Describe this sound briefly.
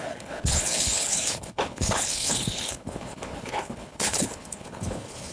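Close handling noise.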